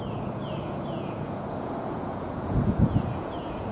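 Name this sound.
bird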